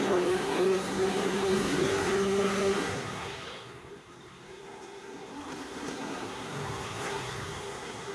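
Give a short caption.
A Kymco scooter's freshly rebuilt GY6 single-cylinder four-stroke engine running and pulling away under throttle.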